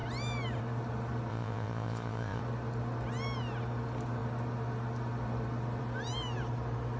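Newborn sphynx kittens mewing: three short, high-pitched cries that rise and fall, about three seconds apart, over a steady low hum.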